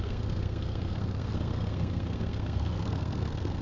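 Harley-Davidson Heritage Softail V-twin running steadily at cruising speed, a low drone under a steady rush of wind on the moving bike.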